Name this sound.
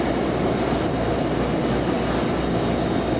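train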